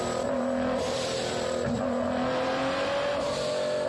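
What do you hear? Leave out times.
2017 Nissan GT-R's twin-turbo 3.8-litre V6 running hard under load on a chassis dyno, exhausting through a valved catback muffler, quad tips and catless downpipe. Its pitch climbs slowly and steadily.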